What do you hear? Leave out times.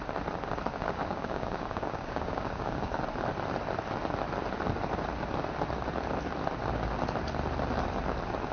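Heavy rain falling steadily, a dense patter of drops drumming on an umbrella overhead.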